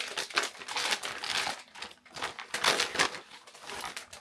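Clear plastic bag around a spool of PLA 3D-printer filament crinkling in irregular bursts as it is handled and unwrapped from the spool.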